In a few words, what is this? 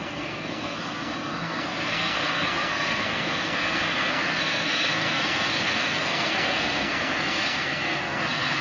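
jet engine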